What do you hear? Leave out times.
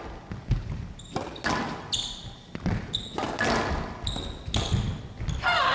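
Squash rally in a glass-walled court.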